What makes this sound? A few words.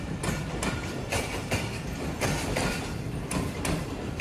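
train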